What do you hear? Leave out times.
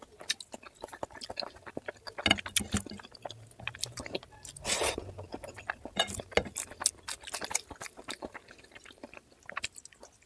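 Close-miked wet chewing, lip smacks and mouth clicks of someone eating oily mutton fat curry and rice by hand, with sticky squelching of fingers in the curry-soaked rice.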